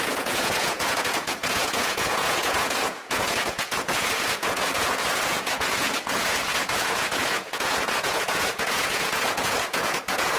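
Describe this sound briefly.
A long string of firecrackers going off, a rapid, unbroken rattle of sharp bangs.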